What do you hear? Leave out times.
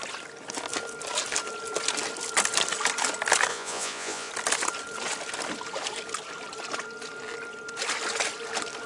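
Water lapping and splashing against the hull of a Hobie Adventure Island sailing kayak, in many small irregular splashes, with a faint steady whine underneath.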